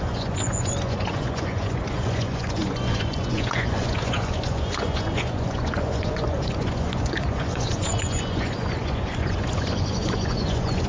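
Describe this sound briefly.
Lamb sucking at a plastic milk bottle's teat, making faint wet smacking clicks over a quiet countryside background.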